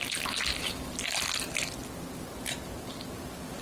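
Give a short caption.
Silicone spatula stirring shredded cabbage batter with flour and crushed red pepper in a glass bowl.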